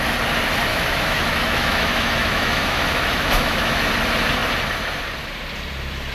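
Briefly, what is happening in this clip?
Coach bus engine running steadily.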